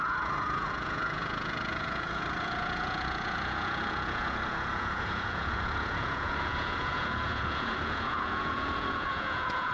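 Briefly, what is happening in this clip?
Racing kart engine running hard, heard from an onboard camera on the kart, its pitch sliding up and down as the driver accelerates and lifts through the corners.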